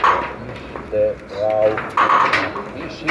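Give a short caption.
People talking.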